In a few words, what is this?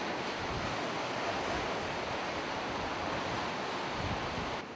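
harbour ambience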